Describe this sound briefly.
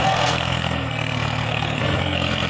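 Tractor engine running steadily at an even low pitch.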